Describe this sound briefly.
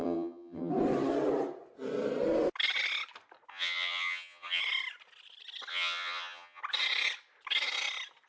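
Animal calls.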